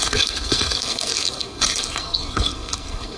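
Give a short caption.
Hatchet splitting a short log of firewood on a wooden chopping block.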